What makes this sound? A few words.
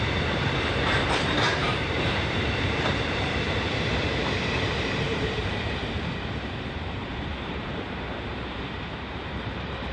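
freight train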